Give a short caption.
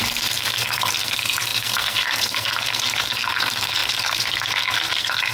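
Flour-coated chicken pieces deep-frying in a pot of hot oil, a steady sizzle and bubbling crackle.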